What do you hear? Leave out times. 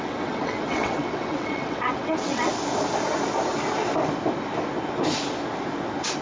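Interior of a stopped Mitsubishi Fuso Aero Midi MK city bus: the diesel engine is idling under a steady noise.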